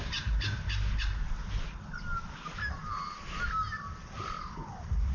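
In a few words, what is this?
crow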